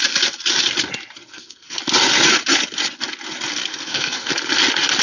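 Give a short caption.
Plastic bag crinkling and rustling as it is handled and pulled open by hand, with irregular crackles throughout and brief lulls.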